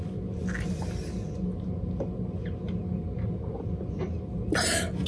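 Steady low room hum with a few faint ticks. Near the end comes a short, loud rush of breathy noise, then a brief sliding vocal sound.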